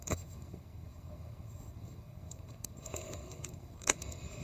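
Two sharp clicks of small plastic building-toy pieces being handled, one shortly after the start and a louder one near the end, with a faint rustle before the second.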